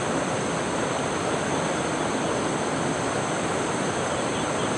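Steady rush of a fast-flowing river running high after a flood, with a steady high-pitched tone over it.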